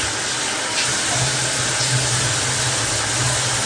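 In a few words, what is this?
water tap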